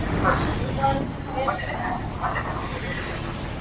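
Town street traffic, a steady low rumble with motorcycles passing, under scattered snatches of people's voices.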